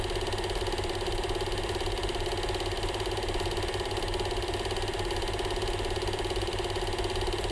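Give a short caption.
Film projector running: a steady mechanical whir with a fast, even clatter from the shutter and film-advance mechanism.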